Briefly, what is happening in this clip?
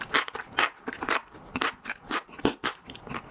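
Close-miked chewing of enoki mushrooms in spicy buldak sauce: a dense run of wet crunching and squelching clicks.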